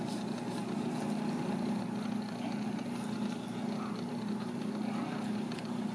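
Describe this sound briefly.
A steady low machine hum.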